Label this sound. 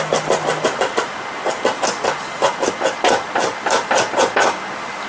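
fleshing knife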